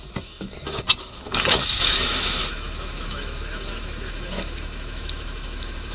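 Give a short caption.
Handling noise from a body camera held against a window screen: a string of clicks and rustles.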